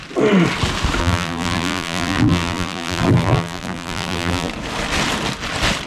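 Plastic carrier bag rustling as a catch of fresh sabrefish is tipped out of it, the wet fish sliding and slapping into a plastic basin, with a couple of louder knocks about two and a half and three and a half seconds in.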